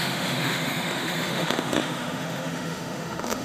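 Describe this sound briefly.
Fendt 828 Vario tractor's six-cylinder diesel engine working under load as it pulls a five-furrow Kverneland reversible plough through the soil, growing steadily louder as the tractor comes closer.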